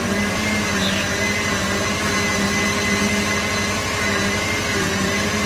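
Kitchen blender running steadily, beating a liquid cake batter of eggs, sugar, oil and milk.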